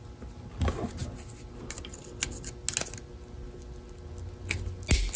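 A few small, scattered clicks and taps of metal derailleur parts being handled as a retaining clip is fitted onto the knuckle bolt of a Shimano Ultegra rear derailleur, with one sharp click about four and a half seconds in.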